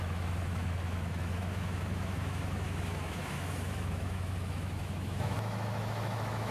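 Bumboat's diesel engine running under way with a steady low drone, over the rush of the churning propeller wash; the drone steps slightly higher about five and a half seconds in.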